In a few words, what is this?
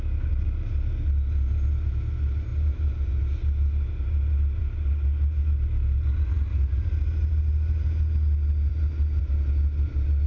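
truck engine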